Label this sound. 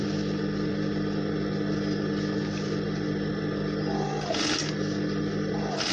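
sewing machine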